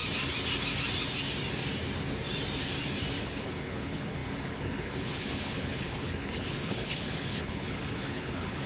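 Hobby servo motors in a 3D-printed SpotMicro quadruped robot whirring in several short spells as it moves its legs, each spell starting and stopping abruptly, over a steady low noise.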